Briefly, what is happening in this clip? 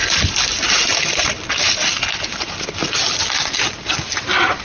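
Packaging wrap crinkling and tearing as a tightly wrapped item is worked out of a box.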